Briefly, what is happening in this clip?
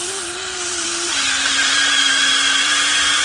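Remote-control Huina 1593 excavator's electric motors whining in short spells, one after another, as the boom and bucket move; each whine starts, holds and cuts off, and the pitch shifts up and down between spells.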